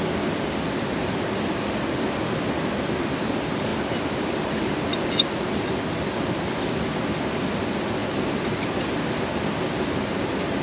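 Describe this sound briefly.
Steady rush of a mountain stream's flowing water.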